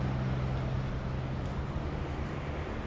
Danube, Budapest, Hungary - (-197) Air Races
Recording of Budapest Air races.
Recorded with Zoom H2n